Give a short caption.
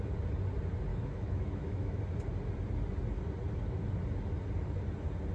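Steady flight-deck noise inside a Boeing 737-800 on final approach: an even rushing noise over a low hum, holding the same level throughout.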